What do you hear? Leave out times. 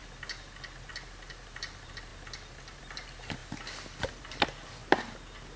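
Serviced 1960s Hermle mechanical mantel clock ticking steadily.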